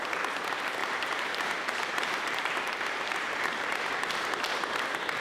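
A group of people applauding steadily, a dense patter of hand claps.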